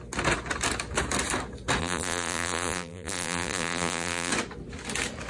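Brown paper bag crinkling and rustling as it is handled and a TV remote control is put into it, a dense run of crackles with a few sharper snaps.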